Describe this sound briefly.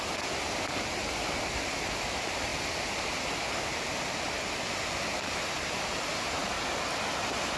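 A river rushing over rocks: a steady, even rush of water, with a few faint clicks.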